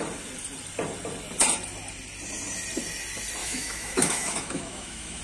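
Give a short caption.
Thin steel sheet strips clanking and clattering as they are handled and laid down on other sheets: several sharp metallic hits with a brief ring.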